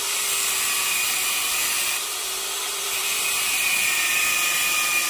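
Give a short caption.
Electric angle grinder cutting into the metal of an e-bike frame.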